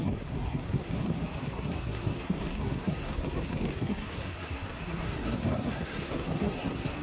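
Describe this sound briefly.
Steady, continuous noise of a bicycle ride, with air rushing and fluttering over the microphone.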